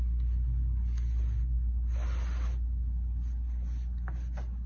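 Steady low hum, with a soft swish of embroidery thread being pulled through about two seconds in and a couple of faint ticks near the end.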